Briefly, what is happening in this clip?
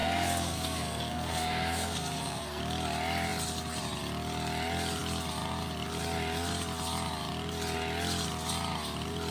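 Backpack brush cutter with a circular blade running at high speed while cutting tall grass.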